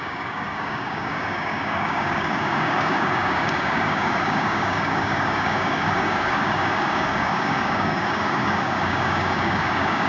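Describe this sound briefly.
Two MAPP gas torches blowing into a small crucible furnace, a continuous rushing hiss of the flames.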